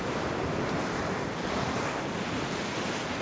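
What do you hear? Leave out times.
Ocean surf breaking and washing up onto a sandy beach.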